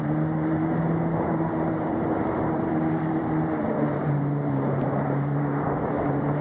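Jet ski engine running steadily at speed, with water rushing and spraying off the hull. The engine's pitch dips slightly about three and a half seconds in.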